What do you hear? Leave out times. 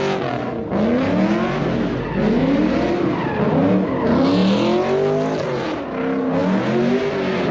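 Cars spinning donuts: engines revving up and down over and over, with tires squealing and skidding on the pavement.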